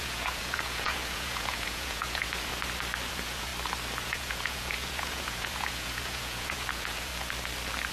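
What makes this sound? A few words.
film crackle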